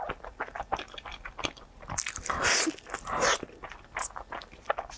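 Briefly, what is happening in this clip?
Close-miked chewing and biting of a meat-filled sticky rice dumpling (zongzi).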